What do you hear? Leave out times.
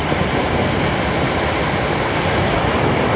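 Small waves breaking on a sandy beach and washing up over the sand.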